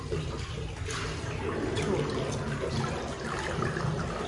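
Water trickling and lapping in a wooden open-air bathtub: a steady running-water sound with a few light splashes.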